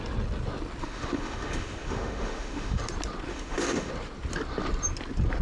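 Wind rumble on the microphone and rattling of a bicycle being ridden, with a few sharp knocks about three seconds in; the rumble swells louder near the end.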